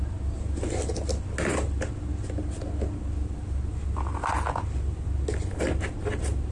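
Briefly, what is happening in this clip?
Cardboard drawer at the base of a cardboard air-cooler model slid out and pushed back by hand, with scraping, rustling and scattered light clicks as the pieces in its tray are handled; a steady low hum runs underneath.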